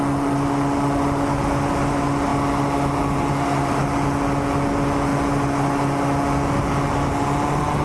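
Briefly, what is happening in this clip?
Propeller engine of a small aircraft droning steadily in flight, heard from on board.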